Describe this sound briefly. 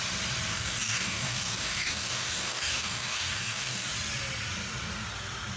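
Handheld grinder cleaning up the steel motor mounts on a go-kart frame, its high motor whine dipping and recovering as it bites into the metal.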